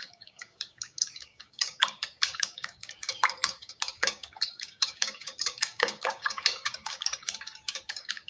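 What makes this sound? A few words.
hand mixer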